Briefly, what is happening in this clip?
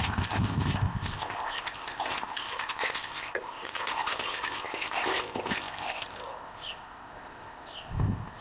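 Rough collie puppy wading in the shallow water of a plastic paddling pool.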